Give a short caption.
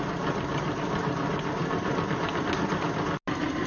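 Homemade oscillating ('wobbler') model steam engine running steadily on steam from its small boiler, fired by a single wick burner.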